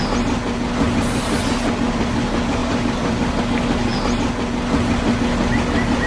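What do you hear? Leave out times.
Small electric motor of a miniature home-made concrete mixer running, a steady hum over a dense mechanical rattle.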